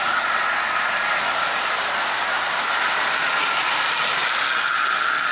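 Marx 999 toy steam locomotive, fitted with a single-reduction motor, running steadily on three-rail track with its train of cars: an even motor-and-wheel hum that grows a little louder near the end. The locomotive is running smoothly.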